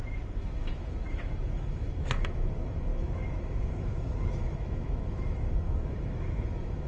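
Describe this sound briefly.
An MTR Tuen Ma line train moving alongside an underground platform.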